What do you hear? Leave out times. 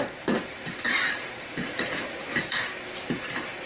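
A metal fork stirring baking soda in a ceramic bowl, clinking and scraping against the bowl in irregular clicks to break up lumps.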